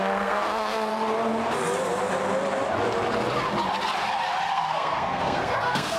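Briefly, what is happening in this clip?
A race car's engine running hard as it passes close by, with tyres squealing and skidding.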